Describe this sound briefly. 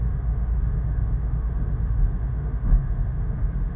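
Fiat Doblo campervan driving, its engine and road noise heard from inside the cabin as a steady low rumble.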